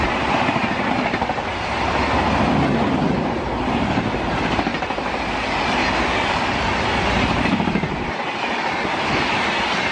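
Shatabdi Express passenger coaches passing at about 130 km/h: a steady rush of wheels on rail with a rhythmic clickety-clack. The deep rumble falls away near the end as the last coach goes by.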